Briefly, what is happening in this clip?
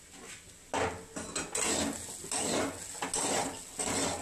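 Metal spatula scraping and stirring semolina with vegetables and peanuts in a metal kadai. After a quiet start with a couple of faint clicks.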